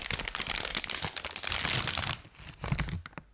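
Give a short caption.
Plastic ice cream wrappers crinkling and tearing open in several long bouts with quiet pauses between.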